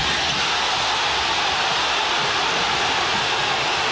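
Large basketball arena crowd cheering, a steady, loud din with no let-up.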